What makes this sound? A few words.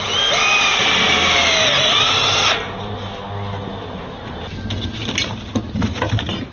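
drill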